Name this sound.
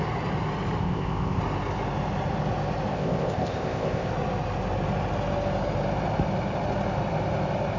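backhoe loader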